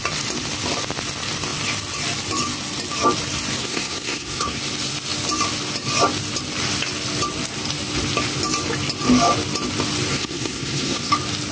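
Sliced onions sizzling as they fry in hot oil in a wok, stirred by a metal spatula with a few short scrapes against the pan. The onions are at the early frying stage, not yet browned.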